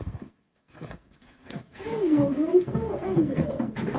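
German Shepherd crying and whining in excitement at greeting her owner, a drawn-out call that wavers up and down in pitch, starting about halfway through.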